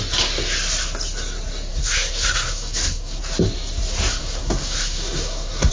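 Wooden rolling pin rolling out yeast dough on a wooden board: faint, soft rubbing strokes with a couple of light knocks.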